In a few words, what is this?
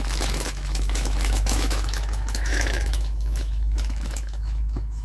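plastic sheet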